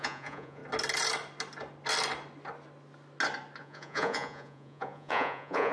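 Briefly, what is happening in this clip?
A run of short scrapes and knocks as a thin 5052 aluminium strip and a wood shim are pushed and tapped into position under a bolted steel bending-brake bar, about ten separate contacts, some sharp.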